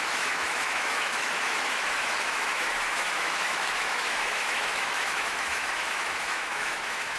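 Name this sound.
applause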